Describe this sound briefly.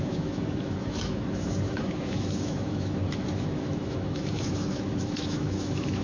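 Gloved hands handling bracelet straps: soft rustling with a few sharp clicks and taps.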